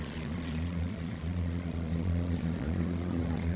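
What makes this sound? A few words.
race car engines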